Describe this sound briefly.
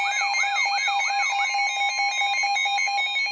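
Several weather alert radios sounding their alarms together on receiving a high wind warning.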